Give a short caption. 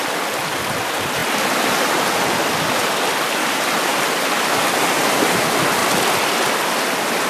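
Small sea waves breaking and washing over the sand at the water's edge, heard close to the microphone as a steady rushing hiss.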